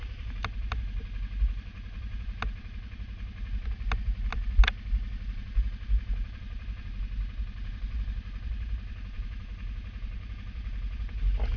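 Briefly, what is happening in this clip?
Motorcycle engine idling and running at walking pace, with scattered sharp clicks and knocks.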